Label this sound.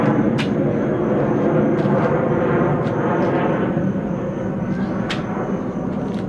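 engine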